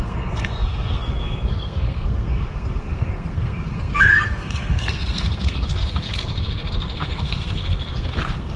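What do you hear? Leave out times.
Outdoor ambience: a steady low rumble, a bird giving six short single calls spread over the stretch, the last one the loudest, and scattered faint clicks.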